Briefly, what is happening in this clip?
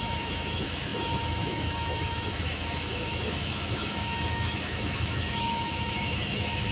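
Motor yacht's engines running steadily under way, heard from the enclosed helm: an even drone with a faint high whine over it.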